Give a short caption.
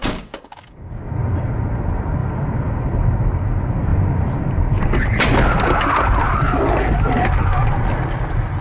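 Dashcam audio of cars on the road.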